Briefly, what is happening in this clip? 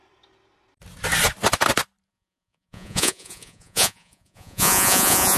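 Objects being crushed under a car tyre on asphalt, in several short cut-together clips.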